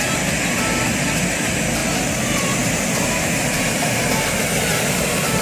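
Steady rushing noise of river water flowing over rocks.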